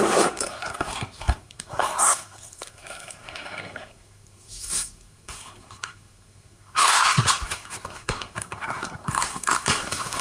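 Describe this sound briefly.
Small boxes and cases being handled and opened by hand: cardboard tearing, scraping and crunching in irregular bursts with quiet gaps between them.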